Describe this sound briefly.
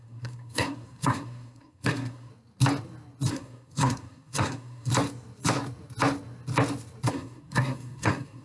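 Chef's knife chopping a green bell pepper on a cutting board.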